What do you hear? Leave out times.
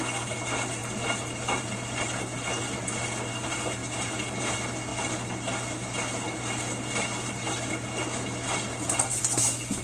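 Samsung WF45N5300AW front-load washer tumbling its empty drum with water, water sloshing and pattering against the stainless drum over a steady low hum.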